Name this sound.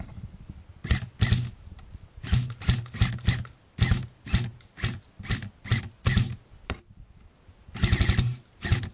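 airsoft rifle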